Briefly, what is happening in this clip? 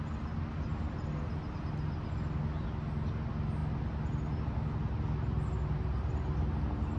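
Steady rushing and humming noise of a small FPV quadcopter in flight.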